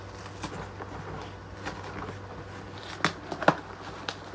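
A cardboard shipping box being worked open by hand, with scattered scrapes and light clicks and two sharp clicks a little over three seconds in.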